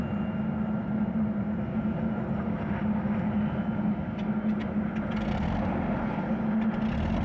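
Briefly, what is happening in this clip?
Sikorsky S-92A helicopter running on the ground with its rotors turning: the steady whine of its twin General Electric CT7 turboshaft engines over a steady low rotor hum.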